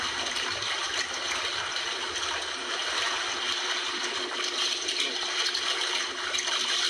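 Steady rush of sea water washing over a rocky shoreline.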